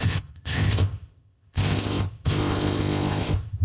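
Cordless impact tool running in four short bursts, the last and longest about a second, snugging down seat-bracket bolts.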